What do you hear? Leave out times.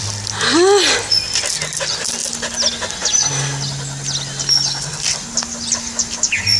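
Dog panting while walking on a metal chain leash, with the chain clinking and footsteps in flip-flops on concrete.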